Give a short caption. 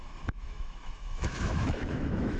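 Ocean surf breaking and whitewater rushing and splashing right at the microphone of a camera held at water level.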